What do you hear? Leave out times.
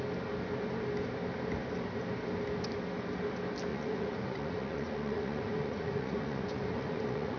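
Steady mechanical hum of a household appliance, holding one constant tone, with a few faint soft clicks of food being eaten by hand.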